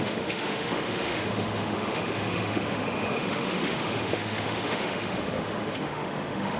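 Steady rushing of running water from live seafood tanks, with a low steady hum of their pumps that shifts higher about six seconds in.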